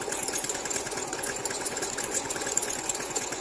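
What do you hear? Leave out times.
Homemade tin-can hot air engine running: a steady, rapid mechanical rattle that keeps on unchanged while a pony brake is set against its shaft.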